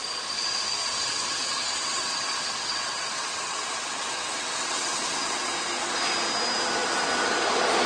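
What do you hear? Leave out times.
Steam locomotive 141 R 1126, a 2-8-2, approaching with its passenger train.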